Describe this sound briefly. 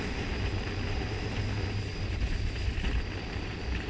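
Wind buffeting an action camera's microphone while skiing downhill, a heavy rumble over the hiss of skis sliding on packed snow.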